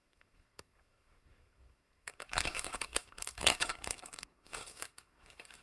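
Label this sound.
plastic packaging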